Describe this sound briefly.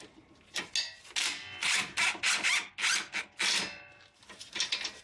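Hand tools working the stabilizer link nut.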